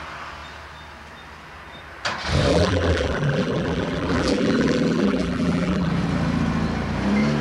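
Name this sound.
car engine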